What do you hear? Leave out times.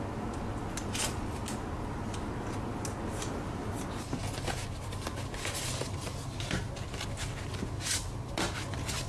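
Stiff paper cards and sheets handled and set down on a wooden desktop: a string of irregular light taps, flicks and paper rustles.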